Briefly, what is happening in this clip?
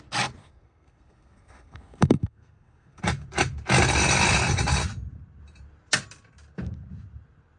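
Socket ratchet on a long extension working bolts out of a large electric motor's metal housing: quick runs of ratchet clicks in spurts, with a few longer noisy bursts.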